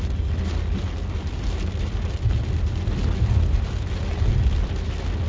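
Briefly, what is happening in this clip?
Heavy rain falling on a moving car's roof and windshield, heard from inside the cabin, over a steady low rumble of the car on the wet road.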